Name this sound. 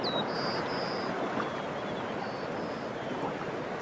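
wolf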